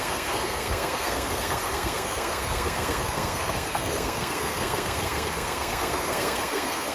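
Shallow, rocky river rushing steadily, a constant even wash of flowing water.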